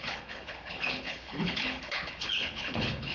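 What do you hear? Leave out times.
Excited miniature pinschers making short high yelps and whines, with scattered knocks and clatter through it.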